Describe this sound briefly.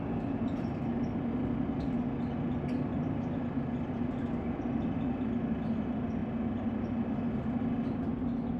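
Mercedes-Benz Conecto NGT city bus driving, heard from inside the cabin: the steady drone of its OM 936G natural-gas engine with road and cabin noise.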